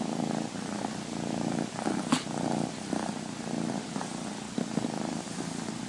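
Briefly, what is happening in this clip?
Tabby kitten purring faintly and steadily in a soft, pulsing rhythm.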